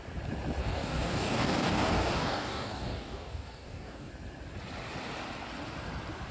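Small sea waves breaking and washing up a sand-and-pebble beach. One wash swells about half a second in and fades by the middle, and another builds near the end. A low rumble of wind on the microphone runs underneath.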